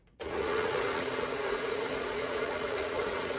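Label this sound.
blender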